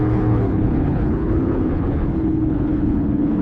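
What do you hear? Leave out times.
Stadium Super Truck's V8 engine under race throttle, its pitch rising and falling again and again as it accelerates and backs off.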